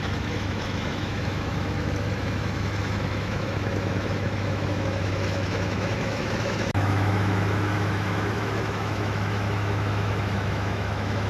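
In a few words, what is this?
construction engine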